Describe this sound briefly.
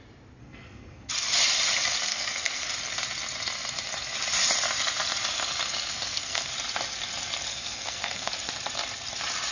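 Fish pieces frying in hot oil in a pan.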